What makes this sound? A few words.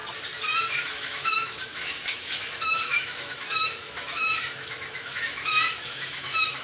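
rat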